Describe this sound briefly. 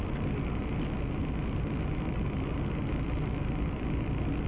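Steady low rumble and hiss of car noise picked up by a dashcam inside a vehicle, at an even level throughout.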